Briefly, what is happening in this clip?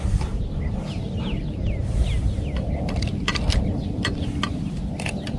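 Birds chirping over and over with short falling notes, above a low steady rumble.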